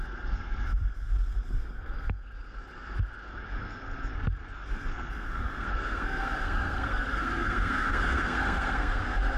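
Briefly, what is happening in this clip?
Wind buffeting the microphone of a skier's action camera as a low, gusty rumble, with skis scraping over snow and scattered knocks from bumps.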